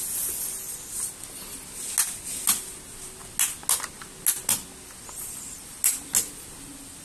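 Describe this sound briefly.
Rocker switches on an Omni extension cord clicking as they are pressed on and off again and again: sharp clicks, mostly in pairs, about eight pairs in all.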